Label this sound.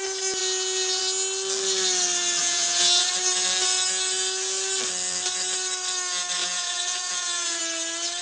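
rotary tool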